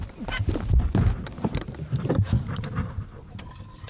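A string of irregular knocks and thumps on a bass boat's deck and fittings as a freshly caught bass is handled and the livewell hatch is opened.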